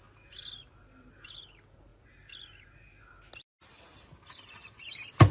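Lovebird chick, 19 days old and hand-reared, cheeping with short, thin, high calls about once a second. Later come a hissing rustle and one sharp knock about five seconds in, the loudest sound.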